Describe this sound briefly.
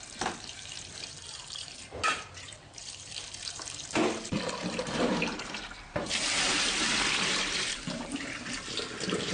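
Tap water running into a stainless steel sink while chicken feet are rinsed in a plastic colander, with splashing and a few sharp knocks as they are handled.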